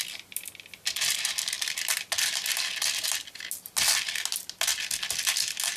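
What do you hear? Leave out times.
Small transparent plastic beads rattling and clicking against each other and the plastic organizer case as hands sweep and scoop through them, in irregular bursts with brief pauses between.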